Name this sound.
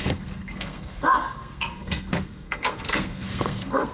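dog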